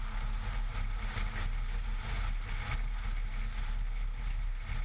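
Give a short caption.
Toyota's 22R four-cylinder engine running steadily under way, with tyre and road noise, as the truck drives fast along a dirt track. Heard from a camera mounted on the outside of the body by the front wheel.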